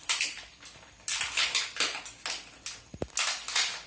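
Crinkling and tearing of a small paper-and-plastic packet being worked open by hand, a quick irregular run of crackles, with one short low knock about three seconds in.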